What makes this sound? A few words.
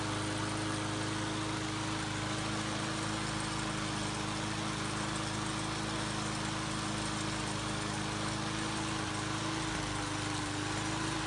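lawn mower engine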